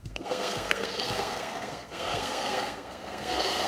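Plastic cups being slid and shuffled across a wooden tabletop, a scraping noise that comes in several passes of about a second each.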